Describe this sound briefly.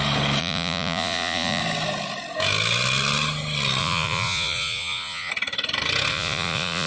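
Sonalika DI 35 tractor's diesel engine revved hard again and again.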